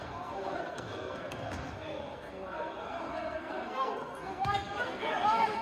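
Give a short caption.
A basketball bouncing on a hardwood gym floor during play, mixed with the voices of players and spectators, all echoing in a large gymnasium.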